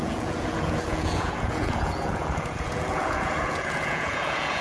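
Steady low rumble of wind on the microphone, with a faint steady hum underneath.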